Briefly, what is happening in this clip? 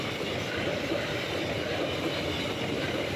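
Freight train of double-deck car-carrier wagons passing close by, its wheels running steadily on the rails.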